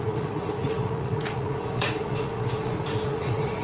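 Two light metallic clicks about one and a half and two seconds in, from metal kitchen tongs placing chicken pieces into a pot of oil, over a steady background hum.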